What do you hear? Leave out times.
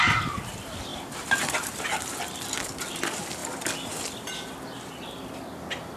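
Puppy barking.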